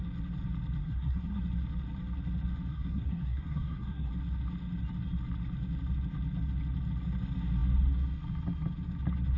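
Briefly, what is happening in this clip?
Ultralight trike's pusher engine running steadily at idle while the trike taxis over grass.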